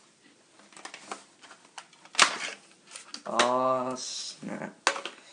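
Clicks and knocks of an airsoft P90's plastic body being handled while trying to get the magazine out, with a sharper knock about two seconds in. A short wordless hum or grunt from a person a little past the middle.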